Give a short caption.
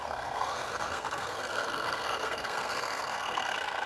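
Small battery-powered electric motor in a 1978 toy stunt-track car launcher running steadily.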